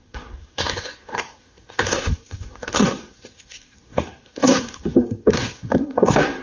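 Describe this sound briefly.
Soft fluffy slime being squeezed, stretched and pulled apart by hand, giving off rapid sticky crackles and small pops.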